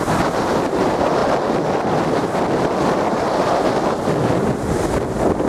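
Storm waves surging and breaking against a sea wall, a steady rush of rough surf with no single distinct crash, under heavy wind buffeting the microphone.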